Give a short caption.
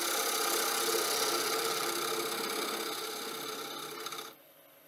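Carbide-tipped turning tool scraping the inside of a spinning wooden bowl on a wood lathe, throwing off shavings.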